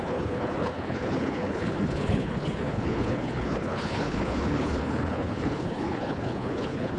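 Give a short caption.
Tatra KT4 articulated tram running along the street rails and away.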